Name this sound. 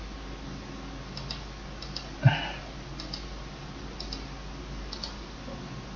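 computer mouse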